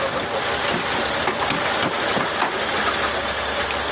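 Steady rumble of the fishing boat's engine mixed with wind and water wash, broken by a few sharp clicks, the loudest about two and a half seconds in.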